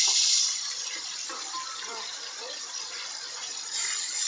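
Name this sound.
frying food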